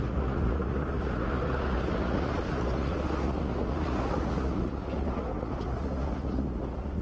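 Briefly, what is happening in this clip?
Steady rushing noise of an electric Tesla Model S's tyres on icy, packed snow, with no engine sound, and wind buffeting the microphone.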